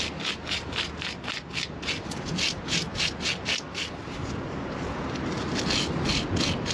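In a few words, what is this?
wire brush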